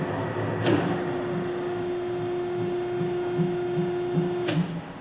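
Royal 918S-V horizontal band saw returning its head to the top at the end of its semi-automatic cut cycle: a click about a second in, then a steady tone over the machine's running noise as the hydraulic cylinder lifts the head, ending with another click near the end, after which the machine goes quieter.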